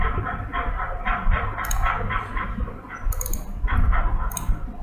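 Computer keyboard typing: keys clicking in short irregular runs, with a few sharper clicks among them.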